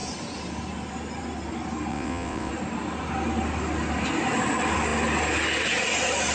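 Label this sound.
train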